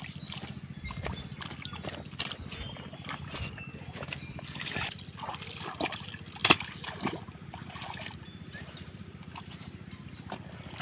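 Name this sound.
mud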